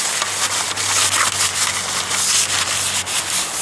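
A paper towel rubbing and wiping across the inside of a metal fire-pan tin, with paper crinkling and one sharper scrape about one and a half seconds in. The towel is wiping off excess olive-oil cooking spray to leave a light coat of oil.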